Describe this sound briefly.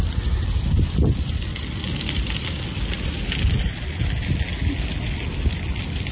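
A large bonfire of pruned green branches burning, its flames rushing and crackling in uneven surges.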